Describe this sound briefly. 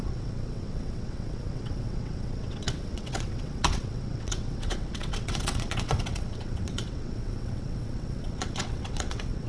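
Typing on a computer keyboard: short irregular bursts of keystrokes with brief pauses between them, as code is entered.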